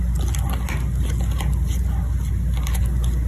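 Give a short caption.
Dog gnawing a hard chew stick: irregular crunching clicks and bites, over a steady low background hum.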